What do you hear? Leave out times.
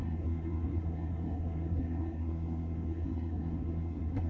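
Airliner cabin noise in flight: the steady low drone of the jet engines.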